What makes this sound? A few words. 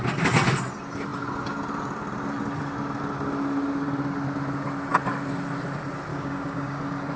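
crane engine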